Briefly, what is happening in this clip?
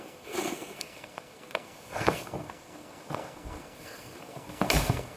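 Knocks and rustling handling noise as a camera is set down on wooden floorboards.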